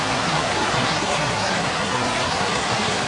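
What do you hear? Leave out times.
Steady rushing of shallow water flowing along a concrete channel, with a few faint ticks of small splashes.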